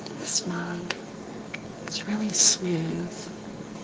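Soft murmured voice sounds and whispery hiss, with light hand contact on a ceramic mug and a faint tick about a second in.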